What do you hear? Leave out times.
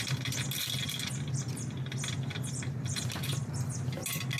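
Small hand ratchet wrench clicking fast in three runs.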